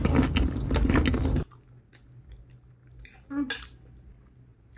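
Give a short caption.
Close-miked eating of instant noodles: dense chewing and slurping with small clinks of a fork and spoon on the plate, over a steady low hum.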